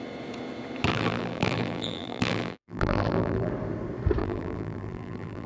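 A basketball bouncing on a gym court floor, several sharp bounces over the steady noise of a large hall, with a brief cut to silence about two and a half seconds in.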